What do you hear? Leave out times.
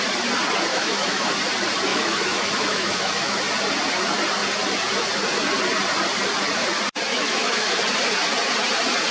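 Steady rushing of flowing river water.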